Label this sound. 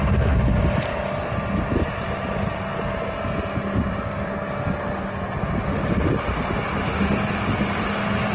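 tractor engine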